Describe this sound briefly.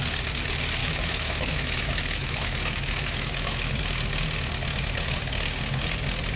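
Panther tank's Maybach V12 petrol engine idling.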